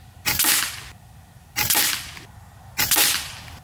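FX Impact M4 .22 PCP air rifle firing three shots about a second and a quarter apart. Each is a sharp crack with a short fading tail.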